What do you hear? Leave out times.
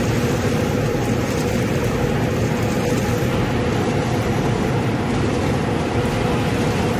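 Fried-peanut processing line machinery running steadily: an even, continuous mechanical noise with a constant hum.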